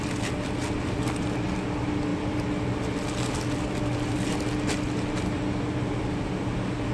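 A steady mechanical hum with a constant low tone, and a few faint light clicks; the sound cuts out for a moment near the end.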